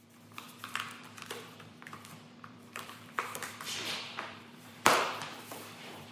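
Rustling and light taps from a person moving while stretching with her legs up against a wall, with one sharp knock about four and a half seconds in, over a steady low hum.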